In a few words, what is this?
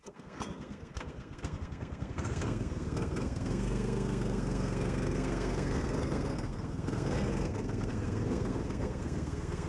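go-kart engine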